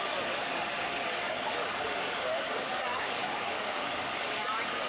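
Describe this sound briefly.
A steady rushing noise with distant voices talking now and then.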